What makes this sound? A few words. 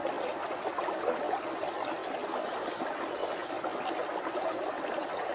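stream and insects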